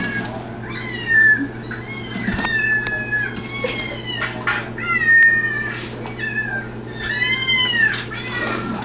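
Many kittens meowing from a recording played through an iPod's small speaker: high, arching mews, one after another and often overlapping, with no pause. A steady low hum lies underneath.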